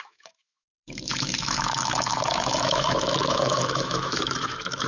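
A steady stream of running water splashing, starting after a short silence about a second in.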